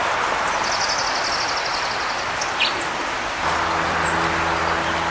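A small songbird gives a fast, even, high trill for about a second and a half, then a single short high chip near the middle. From about three and a half seconds in, a steady low mechanical hum joins in under the outdoor background noise.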